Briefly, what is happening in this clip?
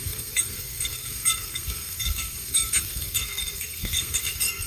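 Metal spoon stirring a drink in a stemmed glass, clinking against the glass in quick irregular runs, each clink ringing briefly.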